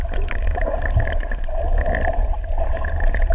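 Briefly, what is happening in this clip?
Muffled underwater sound from a camera submerged in the sea: a steady low rumble of moving water with a faint hum.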